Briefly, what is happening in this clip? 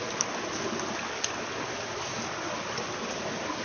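Small mountain stream flowing steadily over rocks, with a few sharp small clicks scattered through it, about four in all.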